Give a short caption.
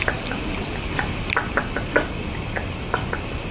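Poodle puppies shifting about in a crate: scattered small clicks and taps at irregular times.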